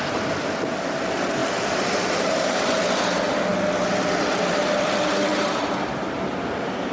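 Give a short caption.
Steady rain falling.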